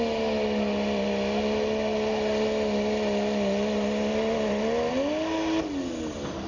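Diesel pickup truck's engine running hard under full load while pulling a sled, its pitch held nearly steady. It climbs briefly about five seconds in, then falls away about a second later as the throttle is lifted and the pull ends. A faint high whine drops off at the same moment.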